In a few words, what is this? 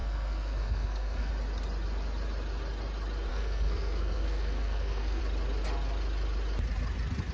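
truck engine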